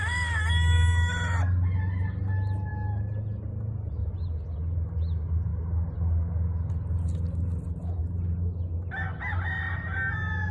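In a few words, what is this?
rooster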